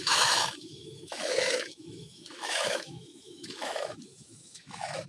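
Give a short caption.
A goat being milked by hand.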